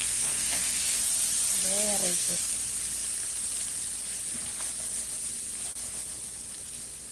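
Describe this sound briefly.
Diced tomatoes, onion and smoked pork sizzling steadily in hot coconut oil in a frying pan while being stirred with a silicone spatula.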